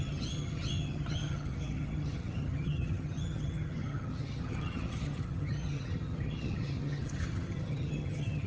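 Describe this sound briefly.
Birds chirping in short runs of high notes, over a faint steady high tone.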